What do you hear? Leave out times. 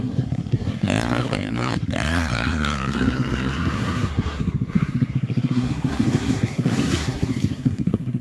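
Honda CRF450 dirt bike's single-cylinder four-stroke engine idling.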